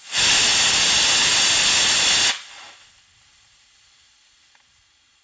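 Estes C6-5 solid-fuel model rocket motor firing on a static test: a loud, steady rushing hiss of the thrust phase starts just after ignition and cuts off after about two and a half seconds, then drops to a faint hiss as the delay charge burns and puts out tracking smoke.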